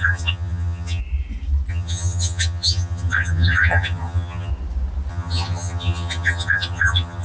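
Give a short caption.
Lemon juice dripping into glass cups of tea as a lemon is squeezed by hand, in small irregular drips and wet squelches from the fruit, over a steady low rumble.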